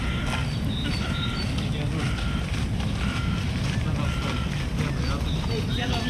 Ogród Saski, Warszawa, Polska - Under the Temple of Vesta in the Saxon Garden
A peaceful afternoon in the Saxon Garden in Warsaw - chirping birds - starlings - crows - passing people - bicycles.
Recording made with Zoom H3-VR, converted to binaural sound